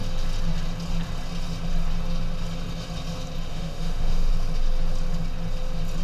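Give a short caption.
Vehicle engine running steadily at low speed, a constant low drone with a steady hum, heard from a camera mounted on a pickup truck's hood.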